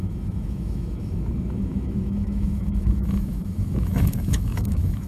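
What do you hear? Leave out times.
Car on the move, heard from inside the cabin.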